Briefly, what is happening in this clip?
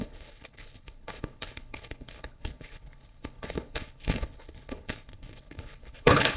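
Tarot cards being shuffled by hand: many quick, irregular clicks and flicks of cards against each other.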